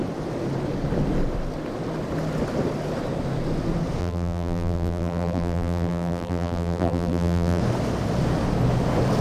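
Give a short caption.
Boat engines running through rough inlet water, with waves and wind buffeting the microphone.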